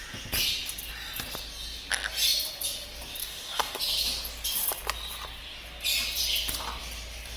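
Pet conures in a cage making short, high chirps and squeaks, several in a row at irregular intervals, with a few sharp clicks in between.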